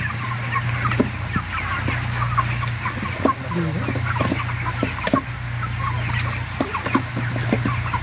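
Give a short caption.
A large flock of broiler chickens chirping and clucking continuously while birds are handled into a box for weighing.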